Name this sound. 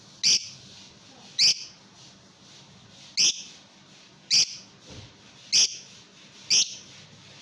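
lovebird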